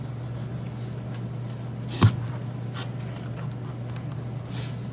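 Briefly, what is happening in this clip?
Graphite pencil sketching on drawing paper: faint, scratchy strokes over a steady low hum.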